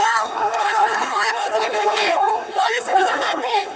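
Several women speaking loudly and at once in raised, high-pitched voices, with crowd chatter around them.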